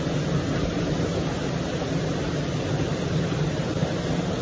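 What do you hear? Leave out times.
River water rushing over flat rocks in shallow rapids.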